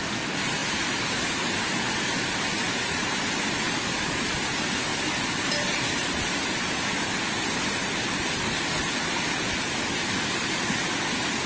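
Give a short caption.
Steady rush of river water.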